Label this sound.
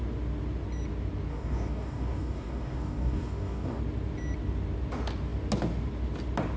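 background hum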